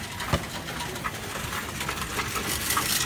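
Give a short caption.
Loose coins poured into the perforated tray of a coin-counting machine and pushed through by hand: a steady, dense clatter of coins clinking against metal and each other.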